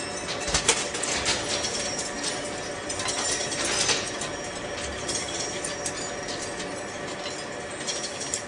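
Large metal lathe turning a steel shaft: a steady machine sound with a few steady tones, and scattered sharp clicks all through it.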